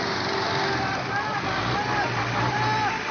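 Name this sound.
tractor engine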